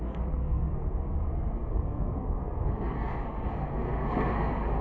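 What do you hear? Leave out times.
Steady low rumble of distant engines.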